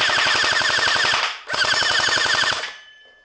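Cosmox Toys Sirius battery-powered gel ball blaster firing full-auto: a fast, even stream of shots over its motor whine. It stops briefly about one and a half seconds in, fires a second burst of about a second, then falls quiet.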